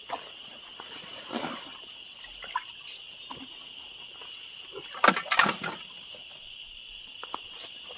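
Steady, high-pitched insect chorus droning at two pitches without a break. About halfway through comes a short cluster of sharp knocks and rustles as gear is handled in the wooden boat.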